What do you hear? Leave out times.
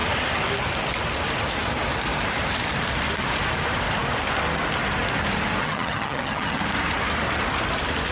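Food sizzling and crackling on a grill over open flame, a steady hiss with faint voices in the background.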